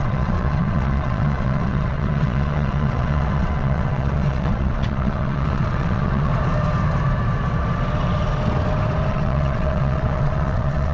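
Wind buffeting the microphone: a loud, steady low rumble with no breaks.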